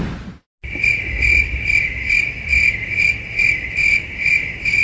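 Crickets chirping, a steady high chirp pulsing about two to three times a second. It starts suddenly about half a second in, after a brief dead silence at an edit. It is the 'crickets' effect for a bored, silent class.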